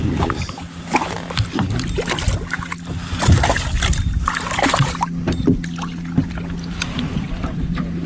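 Irregular knocks, bumps and rustles as a small hooked spotted sea trout is brought alongside a fiberglass skiff and handled aboard, with a sharp thump about three seconds in, over a steady low hum.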